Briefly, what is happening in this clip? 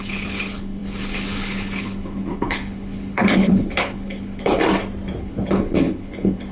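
Scattered metallic clinks and knocks from handling a brass cylindrical hand coffee mill as it is filled and put together before grinding.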